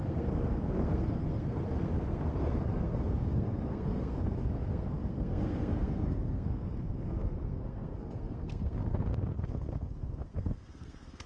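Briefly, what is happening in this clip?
A pit bike's single-cylinder engine revving as it pulls away.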